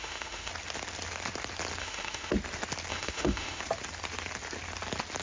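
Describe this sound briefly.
Small axe splitting wood on a chopping block.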